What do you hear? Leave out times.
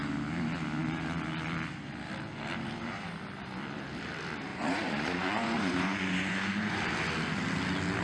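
Motocross bikes racing on a dirt track, their engines revving up and down so the pitch keeps rising and falling.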